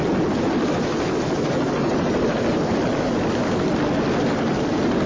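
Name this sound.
helicopter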